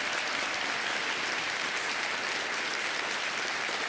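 Steady applause from many clapping hands.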